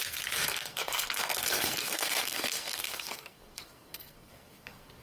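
Foil wrapper of a trading-card booster pack crinkling and tearing as it is ripped open by hand. The crackling stops about three seconds in, leaving a few faint ticks.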